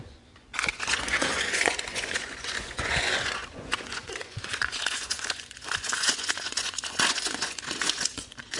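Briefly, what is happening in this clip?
Crinkling and tearing of trading-card packaging: a Topps jumbo box's cardboard is torn open and its foil card packs rustle and crackle as they are handled.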